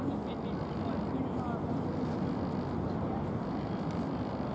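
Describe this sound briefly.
Steady low outdoor rumble of engines.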